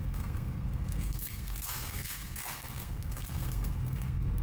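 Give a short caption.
Foil trading-card packs being torn open and handled, giving irregular crinkling and crackling of the foil wrappers throughout. A steady low hum runs underneath.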